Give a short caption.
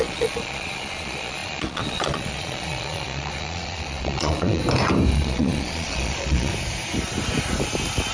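Refuelling an old full-size Chevy/GMC pickup: several sharp clunks and knocks as the truck and pump are handled, over a steady low hum.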